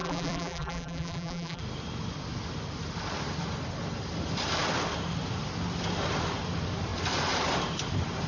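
Vehicle driving through heavy rain on a flooded road: steady low rumble of tyres on wet tarmac with a hiss of water. Two louder swishes of water spray come about four and a half seconds in and again near the end, as cars pass close.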